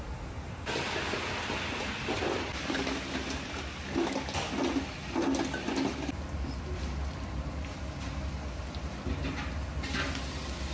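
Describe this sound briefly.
Hot oil sizzling in a cast-iron kazan as pieces of meat fry, a steady crackling hiss.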